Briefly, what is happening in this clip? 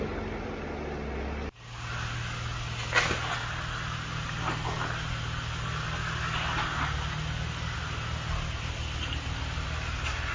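A 4x4's engine running steadily at low trail speed, with a few short knocks.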